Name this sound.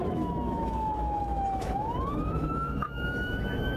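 police siren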